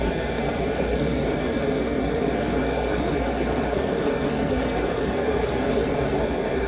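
Torch flame hissing steadily while it heats a strip of 24 karat gold to anneal it.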